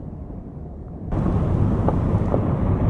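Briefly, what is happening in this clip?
Strong storm wind near a tornado: a low wind rumble.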